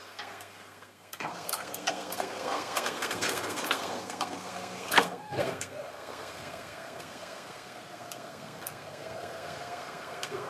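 Small elevator's door closing with a clicking rattle for a few seconds and a knock about five seconds in, then the car running with a steady motor hum.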